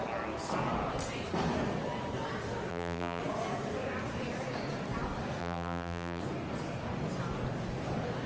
A part of the San Francisco Ferry Building's soundscape. Captured by slowly walking from end to end of the building, focusing largely on voices, but encountering other unexpected sounds. Recorded with a Zoom Audio Recorder.